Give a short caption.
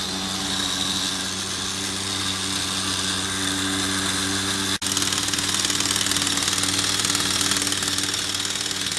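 Small electric motors of a scale-model grain dryer running steadily, driving its augers and elevator: a hum with a high hiss.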